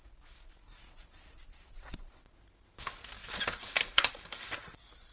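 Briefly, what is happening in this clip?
Paper being handled: light rustles and taps.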